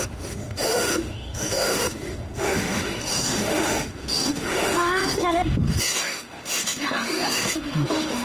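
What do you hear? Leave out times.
Bottle gourds being peeled against boti blades (curved blades fixed on a wooden base).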